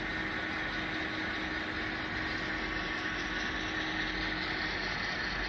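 HO scale Amtrak model passenger train running slowly along the layout track: a steady, even mechanical hum with no change.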